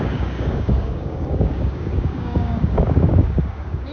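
Wind blowing across the phone's microphone, an uneven low rush of noise.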